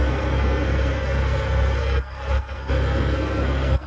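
Genie S65 boom lift's engine idling with a steady low hum.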